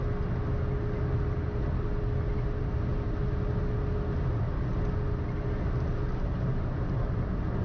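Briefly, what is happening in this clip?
A car being driven at a steady speed: a constant low rumble of tyres on the road and engine, with a steady hum running through it.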